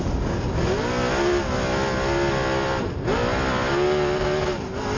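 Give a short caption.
Dirt Super Late Model race car's V8 engine heard from inside the cockpit.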